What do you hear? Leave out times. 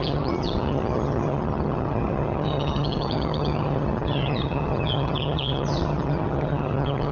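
Summer birdsong, many small birds chirping and trilling, over a steady low drone that slowly grows louder: a pair of Class 37 diesel locomotives, English Electric V12 engines, approaching on full power.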